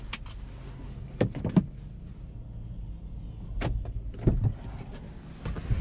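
Hyundai Kona N's turbocharged four-cylinder idling with a steady low hum, overlaid by a handful of sharp clicks and knocks, two close together about a second in.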